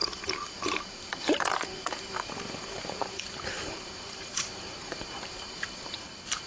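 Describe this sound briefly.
A person biting into food and chewing it, with irregular short crunches and a few sharp clicks.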